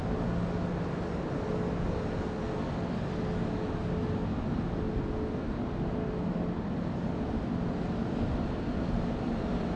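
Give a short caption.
Steady outdoor rumble of traffic.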